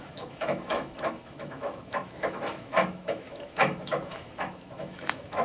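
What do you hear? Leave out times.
Brass handwheel gate valves on boiler pipework being turned shut by hand: a run of light, irregular metallic clicks and ticks as the handwheels turn on their stems.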